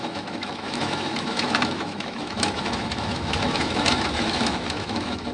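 Heavy thunderstorm rain pouring down: a steady hiss of rain with sharp spattering drop hits scattered through it.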